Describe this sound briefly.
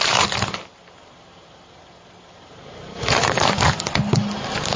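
A car tyre rolling over and crushing things one after another: about seven separate bursts of cracking and crunching, from plastic toys breaking and vegetables splitting, with short quiet gaps between.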